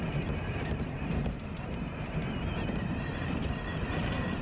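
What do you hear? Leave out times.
Tobu Isesaki Line electric train running at steady speed, heard from inside the front car: a continuous rumble of wheels on rail with steady high tones above it.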